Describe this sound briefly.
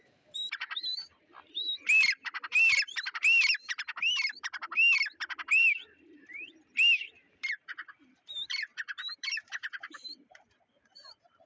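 Grey francolin calling loudly.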